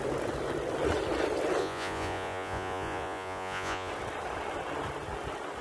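A bike rolling along a wooden floating dock, giving a steady rolling noise with a couple of light knocks.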